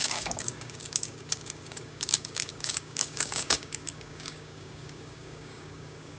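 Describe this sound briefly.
Foil trading-card pack being torn open and crinkled.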